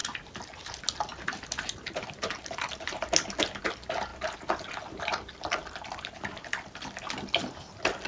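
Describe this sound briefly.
A toy poodle and a golden retriever eating from bowls: faint, irregular wet smacking, licking and chewing clicks throughout.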